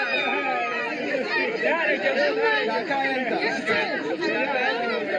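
Several people talking over each other in untranslated chatter, with a laugh about three and a half seconds in.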